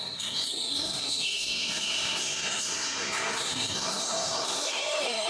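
Sounds of an indoor basketball game: many overlapping high squeaks of sneakers on the gym floor, with ball bounces and players' voices.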